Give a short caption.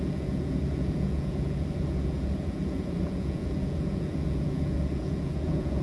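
Cabin noise of a Boeing 737-700 taxiing: a steady low rumble from its CFM56 jet engines at taxi power and the rolling gear.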